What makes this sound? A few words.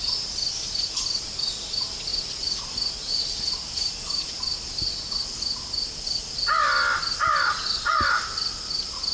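bird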